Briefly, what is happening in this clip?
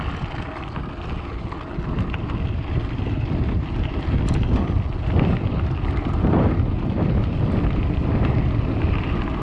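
Vehicle driving along a rough dirt track.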